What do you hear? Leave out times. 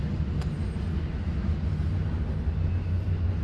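Freight train passing: a steady low rumble with a few faint clicks.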